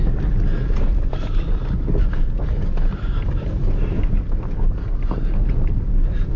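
Pickup truck heard from inside the cab as it descends a steep, rough dirt road in four-wheel drive: a steady low rumble with scattered knocks and rattles.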